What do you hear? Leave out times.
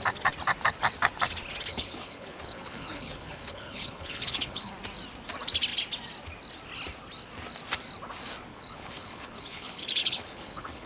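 Insects chirping: a high, evenly pulsed chirp runs throughout.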